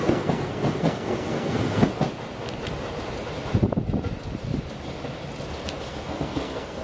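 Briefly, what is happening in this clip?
Tobu 9000 series ten-car electric train pulling away from a station platform.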